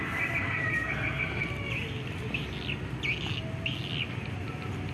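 Small birds chirping: a quick run of high chirps over the first two seconds, then a few longer calls, over a steady low background rumble.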